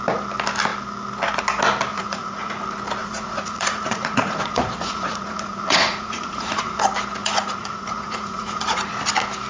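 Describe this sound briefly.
Cardboard retail box being opened and handled: scattered taps, clicks and scrapes of cardboard and plastic.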